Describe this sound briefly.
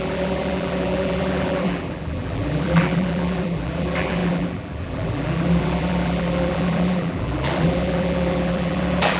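Engine running steadily to drive the hydraulic crane arms of a container side-lifter trailer, its speed sagging and recovering a few times as the hydraulics take load. A few sharp knocks come through over it.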